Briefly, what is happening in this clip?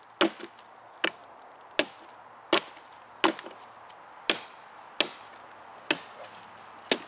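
Tomahawk chopping through the base of a small sapling about an inch across.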